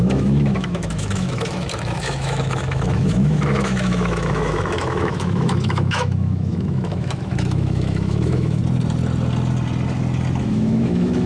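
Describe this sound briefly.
Engine of a heavily lowered car, blipped again and again so its note rises and falls as it creeps past at low speed.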